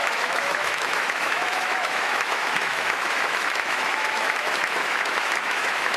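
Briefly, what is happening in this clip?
Audience applauding steadily, with a few short cheers and whoops rising above the clapping now and then.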